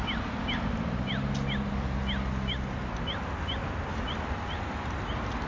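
Street traffic noise with a short high chirp repeating evenly about twice a second, the pattern of an accessible pedestrian-crossing signal sounding while the crossing is open. A vehicle engine hums past in the middle.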